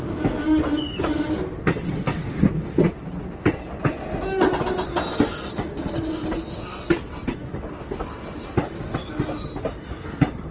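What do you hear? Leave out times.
Train running along the track, heard from aboard: the wheels clack over rail joints in a fast, uneven run of clicks over a steady low rumble.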